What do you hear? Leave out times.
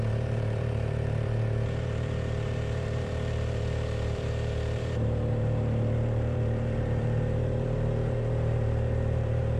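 Small boat motor pushing a kayak upstream.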